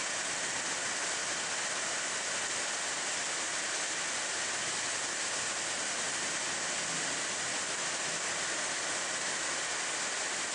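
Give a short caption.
Steady rain falling on the leaves of trees, an even, unbroken hiss.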